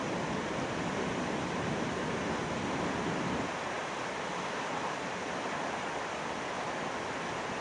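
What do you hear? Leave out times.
Water pouring through river sluice gates.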